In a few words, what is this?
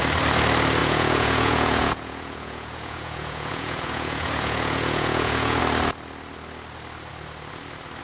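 airplane engine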